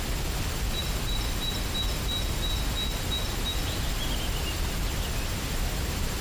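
A small songbird singing: a run of short, evenly spaced high notes, about three a second, then a lower falling phrase. Under it is a steady low outdoor rumble.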